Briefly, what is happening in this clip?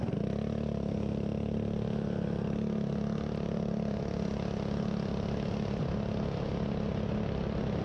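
Single-cylinder 212cc mini-bike/ATV engine, governor deleted, with a Mikuni carburettor and aftermarket exhaust, running under way with a steady rush of wind on the microphone.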